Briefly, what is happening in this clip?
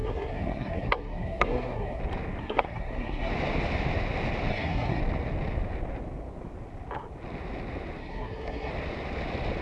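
Wind rushing over an action camera's microphone on a paraglider in flight: a loud, steady, buffeting rumble that swells and eases.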